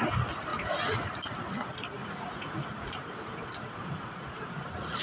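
Shih tzu puppy chewing and biting a piece of bread, with soft wet mouth noises and small clicks. A louder scratchy rustle comes near the end.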